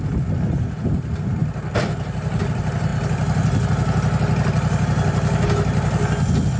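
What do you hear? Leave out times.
Wood-Mizer LT40 sawmill's air-cooled engine running steadily.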